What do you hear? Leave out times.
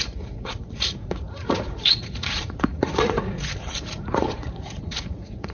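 Tennis rally on a hard court.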